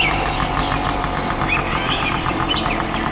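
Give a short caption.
Motorbike engine running steadily with a rapid even putter.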